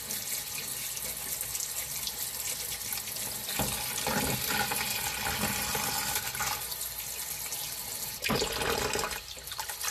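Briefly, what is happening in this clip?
Tap water running into a plastic bowl of red scallops in a stainless-steel sink, with a toothbrush scrubbing and clicking against the shells to clean them.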